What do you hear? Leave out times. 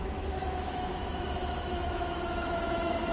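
New York City Subway A train pulling into the station: a rumble growing louder as it approaches, with an electric whine falling in pitch as it brakes.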